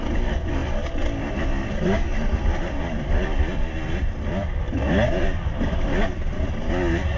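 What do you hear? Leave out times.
Enduro motorcycle engine revving up and down over and over as it is ridden over a rough forest trail, with the clatter of the bike over the ground.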